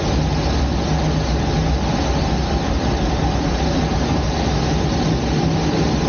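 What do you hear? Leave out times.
Steady drone of the tow plane's engine and propeller, heard from the glider cockpit on aerotow over the rush of airflow.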